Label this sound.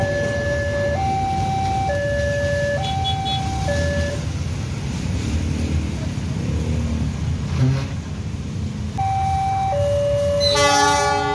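level crossing alarm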